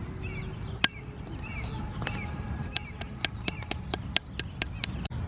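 Small deer antler billet striking the edge of an obsidian axe head, sharp clinking taps as flakes are knocked off. Two single strikes, then a quick run of about four or five taps a second from about halfway through.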